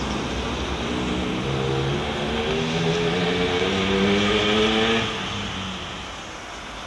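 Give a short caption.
Heavy construction machinery running.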